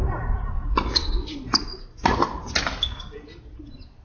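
Tennis balls bouncing on a hard court and being tapped with rackets between points: about five sharp pops in two seconds, some with a short high ring after them, the loudest a little past two seconds in.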